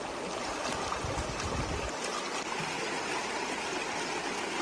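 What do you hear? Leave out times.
Shallow stream rushing and burbling over rocks, with occasional splashes as vegetables are swished and rinsed in the water.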